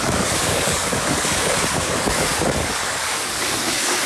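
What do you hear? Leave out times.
High-pressure wand at a self-service car wash spraying thick foam onto a car's body: a loud, continuous hissing spray.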